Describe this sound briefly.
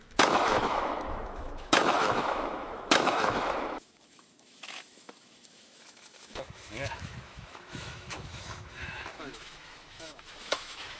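Gunshots fired one at a time at irregular intervals, about ten in all, each sharp crack trailing off in a long echo.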